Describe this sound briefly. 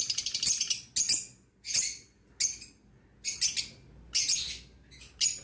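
Hawk-headed parrot (red-fan parrot) chicks calling.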